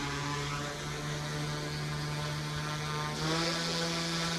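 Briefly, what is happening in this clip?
Eachine 180 direct-drive RC helicopter's electric motors and rotors whining and buzzing in flight.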